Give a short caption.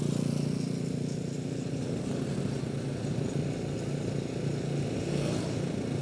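Engine of a moving road vehicle running steadily while driving, its low hum shifting slightly in pitch, with three brief surges of hiss.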